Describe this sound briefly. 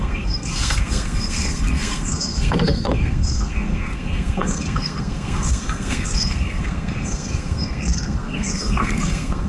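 Wild birds calling around the shoreline, with many short high chirps and a repeated brief note, over a steady low rumble.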